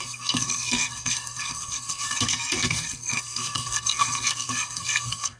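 Metal wire whisk beating a thin sauce in a ceramic bowl, the wires clinking and scraping rapidly against the bowl as cornstarch is whisked in to work out lumps. The whisking stops near the end.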